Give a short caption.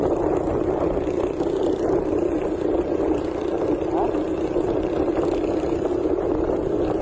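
Steady rush of wind and road noise from a moving motorcycle.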